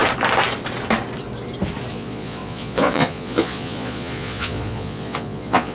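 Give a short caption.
Bag of frozen broccoli rustling and crinkling in bursts as the florets are tipped out.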